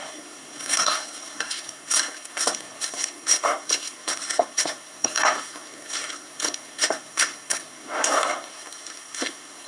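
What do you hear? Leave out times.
A metal fork clinking and scraping against a ceramic plate in quick, irregular taps while stirring sliced fish and onions in marinade.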